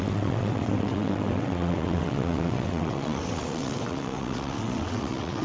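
City street ambience: a steady rumble of passing traffic with the low hum of vehicle engines.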